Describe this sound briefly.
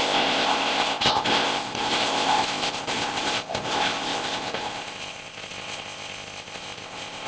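Electric arc welding on steel tube.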